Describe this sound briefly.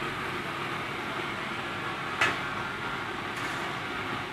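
Steady drone of steam boiler plant machinery.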